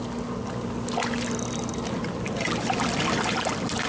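A hooked bass splashing at the water's surface as it is reeled in toward a kayak, with several short splashes in the second half. A low steady hum runs underneath.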